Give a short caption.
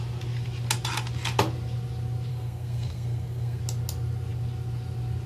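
Computer mouse clicking a few times, sharp single and paired clicks, over a steady low hum.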